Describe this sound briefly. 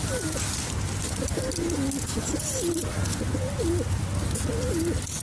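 A flock of feral pigeons cooing, many rolling coos overlapping one after another, with light clicks scattered through.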